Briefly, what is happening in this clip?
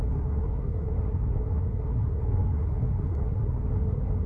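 Indian Chief's Thunder Stroke 111 V-twin running through a Freedom Performance exhaust at an easy, steady cruise, a deep, even engine note with little throttle change.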